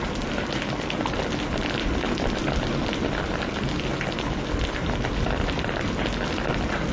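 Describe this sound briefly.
Steady rain falling on a surface: an even hiss scattered with the ticks of individual drops.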